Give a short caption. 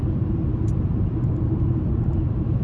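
Steady low rumble of a car driving at motorway speed, heard from inside the cabin: engine and tyre road noise.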